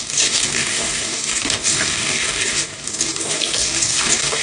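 Water running from a kitchen tap, its spout wrapped in a cloth filter, over cabbage being rinsed by hand in a steel sink: a steady pouring with irregular sharp splashes as the leaves are handled in the stream.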